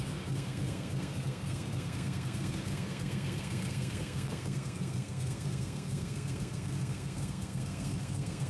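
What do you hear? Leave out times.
Holden Commodore SS wagon's V8 engine idling steadily, heard from inside the cabin.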